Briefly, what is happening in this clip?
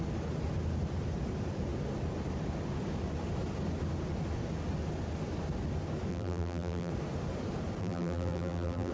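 Fast passenger ferry under way: a steady rush of engine drone, wind and water.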